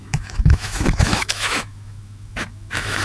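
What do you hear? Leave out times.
Printed paper model train being handled.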